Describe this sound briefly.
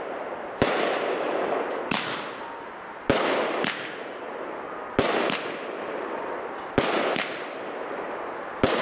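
A 16-shot consumer fireworks cake ("Go Hard or Go Home") firing its sequence.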